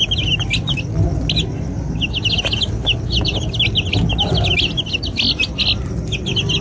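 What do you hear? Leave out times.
Chicks peeping non-stop, many rapid high-pitched cheeps overlapping, with a hen clucking low now and then.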